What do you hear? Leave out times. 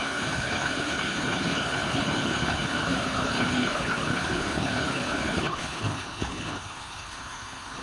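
12 V cordless drill, run from a mains-powered 12 V supply instead of its battery, spinning a bit into a wooden board with a steady high whine from its motor and gearbox. The pitch wavers as the bit bites.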